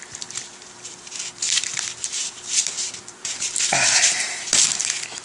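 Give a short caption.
Hands handling a plastic MacBook MagSafe power adapter casing as it is pressed shut and taped: scattered clicks and knocks of plastic.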